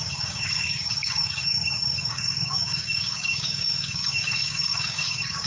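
Steady high-pitched insect drone over a low hum, with a faint tick about a second in.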